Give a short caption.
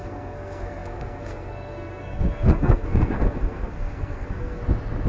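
Strong wind buffeting an action camera's microphone.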